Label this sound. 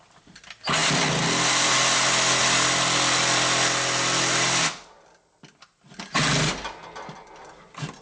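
reciprocating saw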